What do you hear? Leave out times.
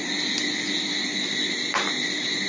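A metal spoon clinking against an aluminium pan and a steel bowl while soft halwa is scooped and served.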